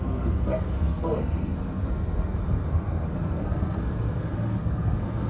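Busy high-street ambience: a steady low rumble of traffic and wind, with faint voices of passers-by about half a second in.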